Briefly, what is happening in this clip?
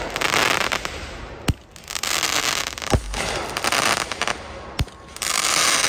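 Consumer firework cake firing shot after shot.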